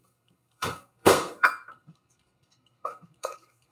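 A few short clunks and knocks from a microwave door and a small bowl of melting chocolate wafers being taken out, the loudest about a second in, then two lighter knocks near the end.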